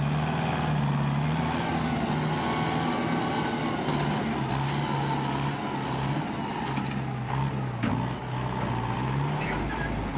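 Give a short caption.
Ten-wheel dump truck's diesel engine running and revving, its pitch rising and falling as the truck pulls away.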